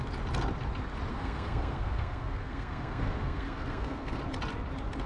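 Wind buffeting the microphone of a bike-mounted action camera while riding a bicycle, a steady low rumble, with a few short rattling clicks near the start and again near the end.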